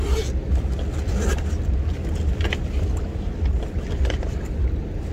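A zip is pulled open on the top compartment of a fishing rucksack, with short scratchy rustles of the bag's fabric and lid being handled, over a steady low rumble from the boat.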